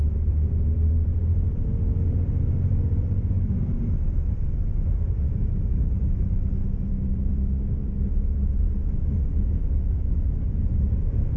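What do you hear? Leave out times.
MAN 18.350 Modulo bus driving on the highway, heard from inside the passenger cabin: a steady low engine drone with road and tyre rumble.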